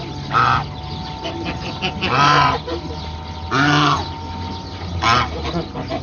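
African geese honking: about five loud calls, one every second or two, each lasting under half a second.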